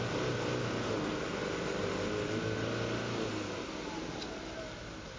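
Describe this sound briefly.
Off-road 4x4 pushing through deep water.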